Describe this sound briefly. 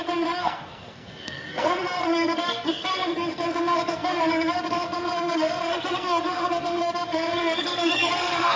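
A man's voice over a loudspeaker, drawn out in long held tones rather than ordinary broken speech.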